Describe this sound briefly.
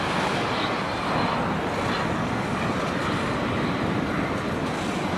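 Steady, even drone of a passing container ship and the harbour tug working alongside it, with a faint constant hum in it.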